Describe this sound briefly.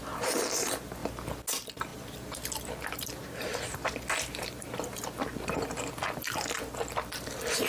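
Close-miked chewing and biting of spicy braised pork backbone.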